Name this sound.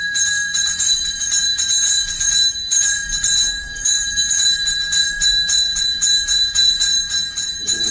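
hand bell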